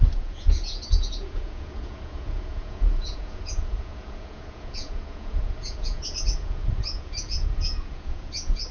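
Small birds chirping in quick runs of short, high notes, with low thuds underneath.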